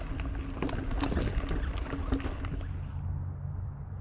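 Mountain bike ridden over a dirt single-track trail: a low rumble with a run of sharp clicks and rattles from the bike jolting over the ground. About three seconds in, the clatter stops and a duller, steady low rumble remains.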